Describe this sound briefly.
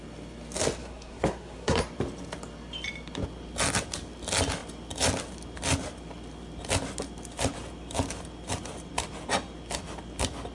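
Kitchen knife chopping fresh cilantro on a cutting board.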